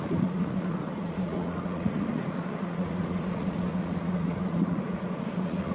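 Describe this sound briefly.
Diesel-hauled train of 12-series coaches moving slowly while shunting: a steady low diesel hum over an even rolling noise.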